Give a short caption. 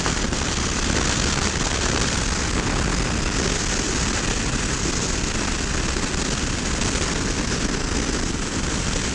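Steady rush of wind over the microphone of a motorcycle riding at speed, with the low drone of engine and road noise underneath.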